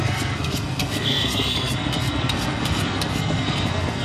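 Steady din of traffic with an engine running, and a quick run of sharp scrapes and clicks about a second in.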